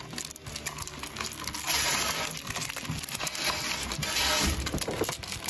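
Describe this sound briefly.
Two stag beetles grappling on bark: their claws and legs scratch and click on the wood.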